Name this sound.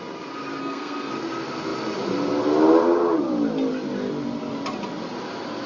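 vehicle engine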